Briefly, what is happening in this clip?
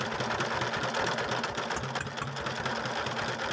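S1100 16 hp single-cylinder diesel engine, converted to direct injection with a long injector nozzle, running with an even knocking beat.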